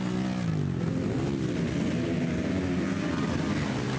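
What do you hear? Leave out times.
Motocross dirt bike engines revving, the pitch repeatedly climbing and dropping as bikes work over the jump, with more than one engine heard at once.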